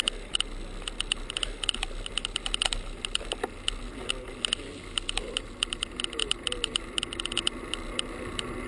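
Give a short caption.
A GoPro camera tied to bicycle handlebars with a shoelace, rattling and vibrating against the bar as the bike rides over the road.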